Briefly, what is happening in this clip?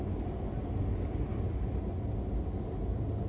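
ATR 72-600 turboprop heard from inside the cockpit during the landing rollout: a heavy rumble of engines and wheels on the runway that eases as the aircraft slows.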